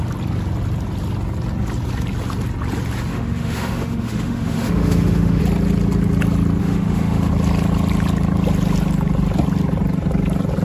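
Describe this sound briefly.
Small outboard motor on an inflatable dinghy running steadily under way, with water and wind noise.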